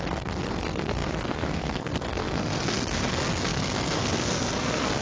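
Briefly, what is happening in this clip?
Flex-wing microlight in flight: its engine and propeller run steadily under a loud rush of wind on the microphone.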